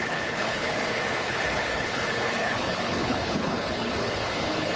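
Steady, loud mechanical running noise, with a faint high whine that stops about two and a half seconds in.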